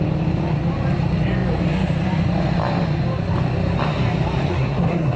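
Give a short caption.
Many dirt bike engines running together as a pack, a loud, steady drone with no single engine standing out.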